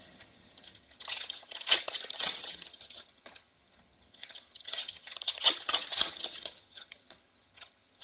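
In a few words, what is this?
card pack wrapper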